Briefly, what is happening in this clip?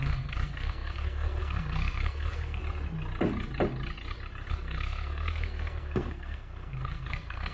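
Case 580C backhoe's engine running under load as the front loader bucket is raised and lowered.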